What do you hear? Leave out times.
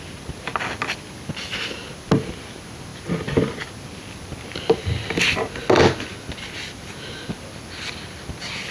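Scattered handling noises close to the microphone as a plastic hair-dye bottle is handled: soft rustles and clicks.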